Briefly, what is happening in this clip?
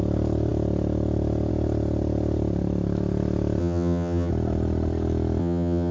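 Motorcycle engine running steadily under way on a gravel road.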